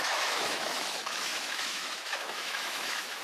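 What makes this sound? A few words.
skis on snow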